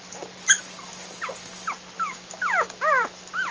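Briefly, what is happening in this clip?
One-week-old Airedale terrier puppies squeaking and whimpering while nursing.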